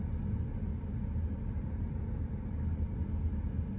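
Steady low rumble of a car on the move, engine and road noise heard from inside the cabin.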